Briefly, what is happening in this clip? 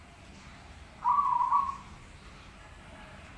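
Zebra dove (perkutut) cooing.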